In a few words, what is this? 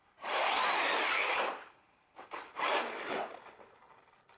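RC car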